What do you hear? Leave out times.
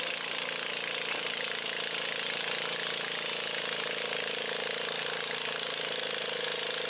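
John Deere garden tractor engine running flat out under load as it drags a weight-transfer pulling sled: a loud, steady drone that holds without a break.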